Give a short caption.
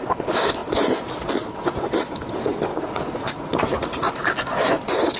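Close-miked eating sounds: wet chewing and lip-smacking on braised chicken, with the meat being torn apart by plastic-gloved hands. The sound is a dense, irregular run of short smacks and clicks.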